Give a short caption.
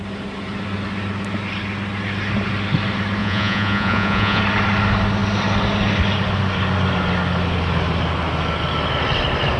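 Class 52 'Western' diesel-hydraulic locomotive with twin Maybach engines passing close by.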